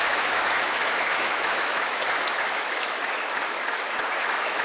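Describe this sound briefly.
Congregation applauding steadily.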